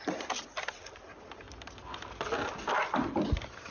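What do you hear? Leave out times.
Handling noise from a toy foam-dart blaster and the phone filming.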